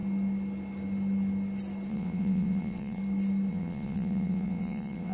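A steady low hum, with a handful of faint, brief crackles from crab curry simmering in a kadai on a gas burner.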